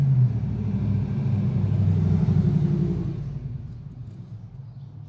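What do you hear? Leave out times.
A passing motor vehicle.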